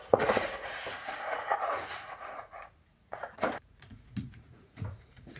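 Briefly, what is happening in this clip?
Grip tape being worked onto a wooden longboard deck.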